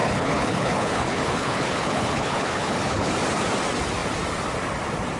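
Waves washing onto the shore: a steady rushing that swells at the start and slowly eases.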